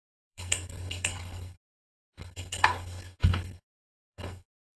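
Computer mouse clicking during text selection and formatting, in short bursts that cut in and out, with a low electrical hum under each burst.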